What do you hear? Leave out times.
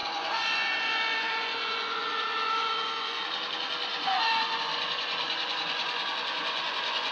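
Class 121 diesel sound from a Loksound 5 DCC sound decoder in a Murphy Models OO-gauge locomotive, played through a double iPhone speaker. The diesel engine runs steadily, growing slightly louder as the model approaches.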